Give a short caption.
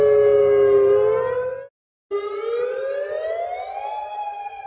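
Tsunami warning sirens wailing: each wail rises quickly.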